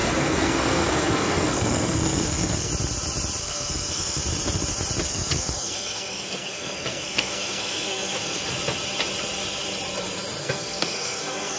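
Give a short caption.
Semi-automatic pneumatic multi-drill press for wooden bee frame end bars running: a steady hiss of air and a hum from the drill motors, with frequent sharp clacks as the air cylinders cycle.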